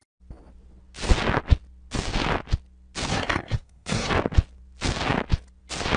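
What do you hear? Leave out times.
Slime being worked by hand: loud crackling squelches.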